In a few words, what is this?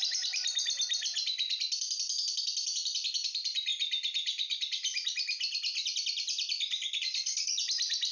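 lovebird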